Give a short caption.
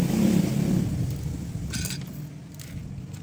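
Small metallic clicks and taps of a precision screwdriver and tweezers working on a smartphone's screws, connectors and internal parts as it is taken apart.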